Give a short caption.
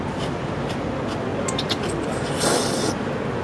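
A mouthful of instant ramyeon noodles slurped hard from a paper bowl.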